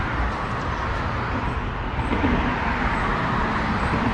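Road traffic crossing the bridge overhead: a steady hiss of tyres and engines that swells a little near the middle and eases off.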